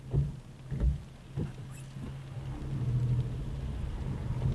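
Car engine idling, heard from inside the cabin, with three short, sharp thumps in the first second and a half. About halfway through the car pulls away and the engine and tyre noise on the wet road grow louder.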